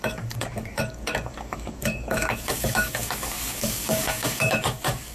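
Metal spoon briskly stirring a thick, wet red-pepper-flake and soy sauce seasoning paste in a glass mixing bowl: rapid clicks of the spoon against the glass over a wet scraping, mixing sound.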